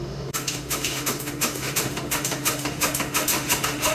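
Potatoes being sliced on a plastic mandoline slicer: quick, rapid scraping strokes across the blade, about six or seven a second, starting about half a second in. A low steady hum runs underneath.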